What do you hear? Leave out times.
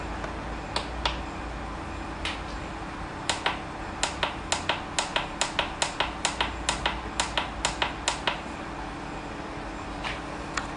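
Button clicks on an electric yogurt maker's control panel as its timer is programmed: a few single clicks.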